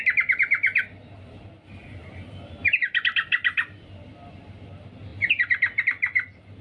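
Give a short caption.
Female yellow-vented bulbul (trucukan) calling.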